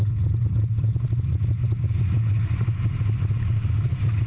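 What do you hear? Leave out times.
Subaru Impreza GT flat-four boxer engine driven hard on a loose dirt and gravel course, with a loud steady low rumble and gravel clattering and scraping under the car.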